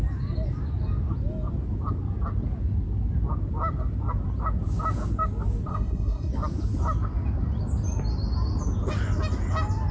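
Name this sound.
waterbird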